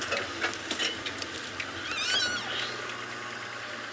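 Open safari vehicle's engine running low and steady as it creeps over rough ground, with scattered light knocks and rattles. About two seconds in, a short wavering high-pitched animal call rises and falls for about half a second.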